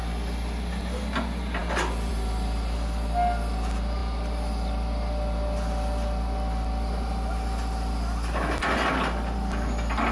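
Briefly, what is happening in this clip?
Hitachi EX120 excavator's diesel engine running steadily with a hydraulic whine, as the long arm swings and works the bucket.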